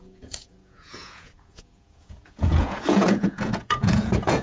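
Opened bench multimeter's metal chassis being handled and turned over: a few faint clicks, then from about halfway in a couple of seconds of loud knocking and scraping that stops just before the end.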